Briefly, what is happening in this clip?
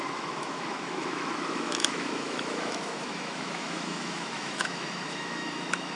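Steady background noise with a few faint high steady tones, broken by several sharp clicks.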